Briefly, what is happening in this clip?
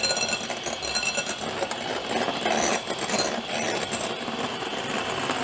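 Electric hand mixer running, its beaters whipping egg whites in a glass bowl toward firm, slightly bent peaks.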